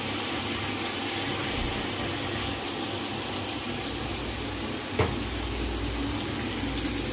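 Pork steaks sizzling steadily in a grill pan, with one sharp tap about halfway through.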